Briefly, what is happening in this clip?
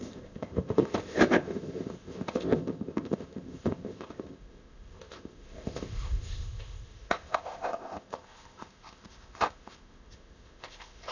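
Hands handling the paper wrapping and light plastic and card parts of a small model garage diorama: rustling, scraping and scattered small clicks.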